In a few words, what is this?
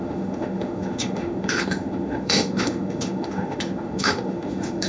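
cutlery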